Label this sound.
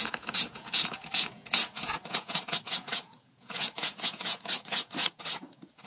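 vegetable peeler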